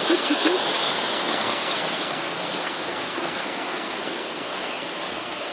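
Small waterfall rushing and splashing over rocks into a rocky stream, a steady noise that eases a little after the first couple of seconds.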